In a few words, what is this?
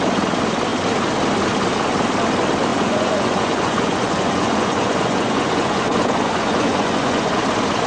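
aircraft engine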